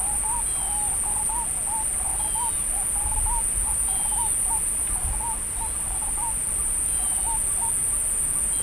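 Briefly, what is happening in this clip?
Swamp ambience.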